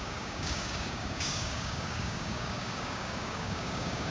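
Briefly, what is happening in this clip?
City transit buses running on compressed natural gas, with a steady low engine rumble and traffic.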